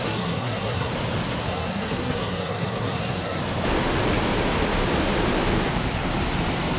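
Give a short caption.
Waterfall and cascading mountain stream.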